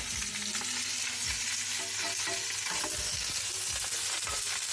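Mulloway fillet frying in oil in a frying pan: a steady sizzle with scattered small crackles and pops.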